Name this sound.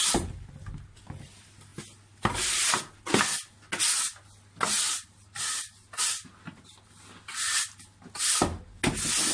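snow shovel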